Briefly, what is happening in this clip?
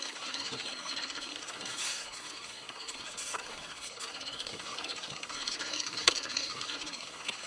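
Handling noise from a wind-up gramophone's metal soundbox, tonearm and wooden case: scattered clicks, rattles and knocks.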